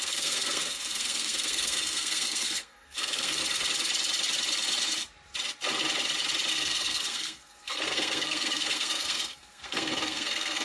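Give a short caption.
Turning gouge cutting into a half-green cherry wood plate spinning on a wood lathe, removing the leftover centre tenon from the plate's underside.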